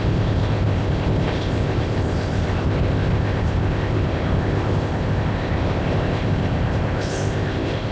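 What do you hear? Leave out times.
Freight train of hopper and tank cars rolling by, a steady rumble of steel wheels on the rails.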